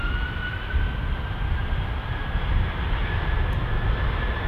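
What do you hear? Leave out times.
Jet airliner on its takeoff run.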